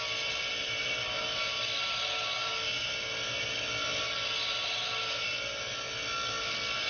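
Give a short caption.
Steel lathe tool bit ground against the wheel of a running DeWalt bench grinder, a steady hiss of the bit being ground to a 10 to 12 degree clearance angle on the tool rest.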